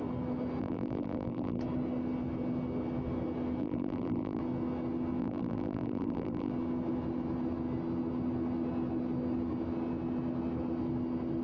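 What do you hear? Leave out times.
Steady drone of an airliner's engines and rushing air heard inside the passenger cabin in flight, with a constant low hum over the noise.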